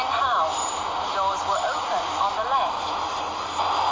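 A recorded automated announcement voice on an MTR Island Line train, speaking over the steady running noise and low hum of the train.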